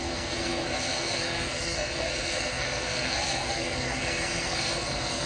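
Jet airliner taking off, its engines running at take-off power in a steady, even noise as it lifts off and climbs away, mixed with wind on the microphone.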